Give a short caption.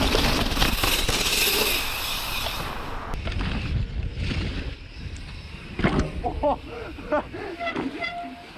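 Mountain bike ridden fast on a wet, muddy forest trail: tyres rolling over the dirt and wind rushing over the camera microphone, with knocks and rattles from the bike over bumps and landings.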